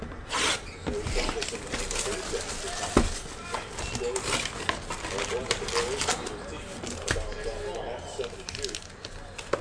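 Plastic shrink wrap being torn off a cardboard trading-card hobby box and crinkled in the hand, with scattered short tearing and rustling noises and the cardboard lid being handled.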